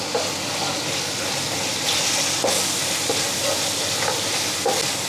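Onion-tomato masala sizzling in hot oil in a stainless steel pan while a wooden spoon stirs pickle into it, with a handful of short knocks and scrapes of the spoon against the pan.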